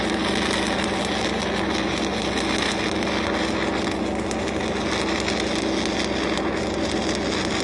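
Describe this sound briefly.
An engine runs steadily with a constant hum, typical of an engine-driven welding machine.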